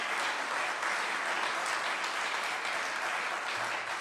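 Audience applauding: a steady, dense clapping of many hands that eases slightly near the end.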